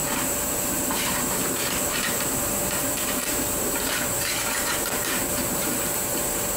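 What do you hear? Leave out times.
A hand rubbing spices into a raw katla fish head and fish pieces on a plate: faint, scattered wet smacks and clicks.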